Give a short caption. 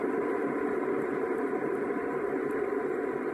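Several fidget spinners whirring together on a tabletop, their bearings giving a steady hum that slowly fades as the spinners lose speed.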